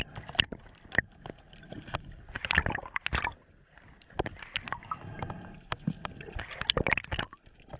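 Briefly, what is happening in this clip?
Water gurgling and sloshing as heard through a submerged action camera, with many irregular sharp clicks and knocks over a low rumble.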